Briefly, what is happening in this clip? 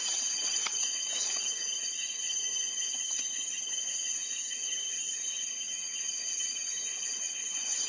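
Steady chorus of crickets and other night insects, several high continuous trills layered together, with short brushing and rustling of grass and leaves now and then.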